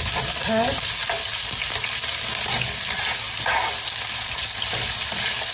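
Diced green bell peppers sizzling in oil in a frying pan, stirred with a spatula that scrapes and clicks against the pan now and then over a steady hiss.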